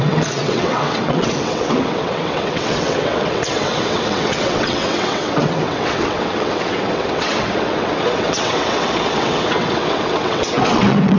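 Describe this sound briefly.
Drop-type case packing machine for 5-litre oil bottles running.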